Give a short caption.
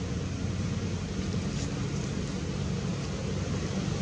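Steady, loud rumbling noise with a hiss over it, unchanging throughout.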